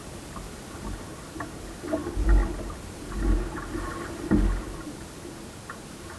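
Water washing and slapping against a small sailboat's hull as it sails, with three low thuds around the middle and light scattered clicks and creaks.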